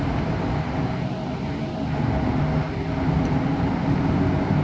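EP09 electric locomotive moving slowly while shunting, a steady low running hum with a faint steady higher tone over it.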